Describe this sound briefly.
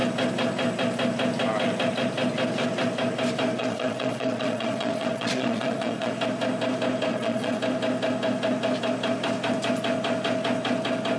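Action Mining Micron Mill wave table running: a fast, even rhythmic knocking from the drive shaking the water-covered deck, over a steady motor hum.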